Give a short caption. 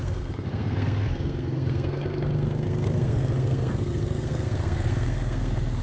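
Motorcycle engine idling with an even putter.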